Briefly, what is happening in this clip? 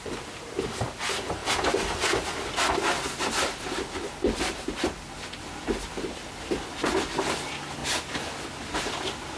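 Rustling of a plush mascot costume with faint, irregular taps and scuffs as the wearer moves about in its hard hoof shoes.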